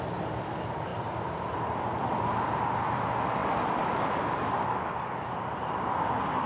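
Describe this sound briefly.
Heavy diesel trucks passing on a highway.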